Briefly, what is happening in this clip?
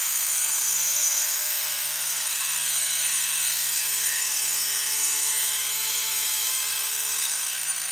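Electric grinder sharpening lawn tractor mower blades: a steady whine with the hiss of metal grinding.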